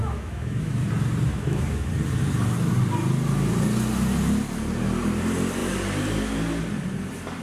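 Indistinct voices over a loud, low rumble that swells slightly through the middle.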